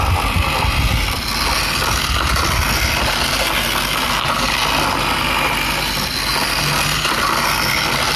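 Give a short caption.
Battery-powered plastic toy roller coaster train whirring and rattling as it runs around its plastic track and vertical loop, its small motor and gears clattering on the ridged track.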